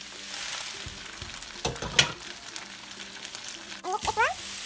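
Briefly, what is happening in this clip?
Shrimp and string beans sizzling in hot oil in a nonstick frying pan, with a steady hiss. They are stirred and tossed with a plastic spatula, which gives scattered clicks and scrapes against the pan.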